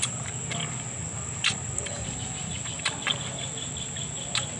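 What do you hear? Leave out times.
Close-up eating sounds of ripe mango being bitten and sucked off the fruit: about a dozen sharp, wet mouth clicks spread through.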